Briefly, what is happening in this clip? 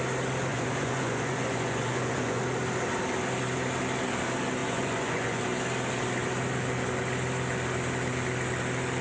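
Aerobatic plane's piston engine and propeller droning steadily, heard from inside the cockpit.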